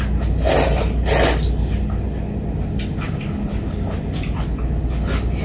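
Ramen noodles slurped from a bowl, two loud slurps about half a second in, followed by chewing and scattered light clicks of chopsticks and metal bowls. A steady low hum runs underneath.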